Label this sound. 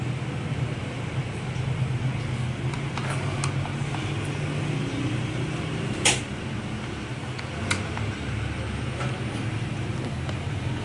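mechanical rumble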